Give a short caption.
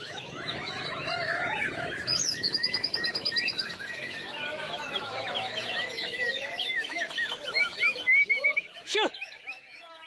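Several caged white-rumped shamas (murai batu) singing at once in a contest round, fast varied whistled phrases overlapping.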